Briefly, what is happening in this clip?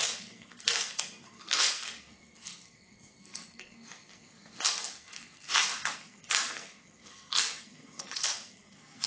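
Loud crunching as a person bites and chews thin, crisp flatbread.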